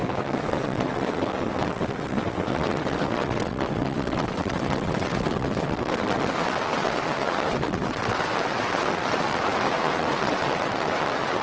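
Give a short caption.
Wind rushing over the microphone at downhill speed, over a steady road roar of wheels rolling on asphalt.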